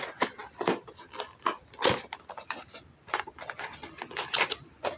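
Handling and opening a small cardboard mug box: a string of short taps, scrapes and rustles, the loudest sharp knock about two seconds in, as the box flaps are worked and a bubble-wrapped mug is drawn out.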